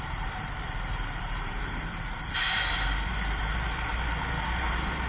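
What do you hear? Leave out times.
Steady road and engine rumble from driving close behind a bus, with wind on the microphone.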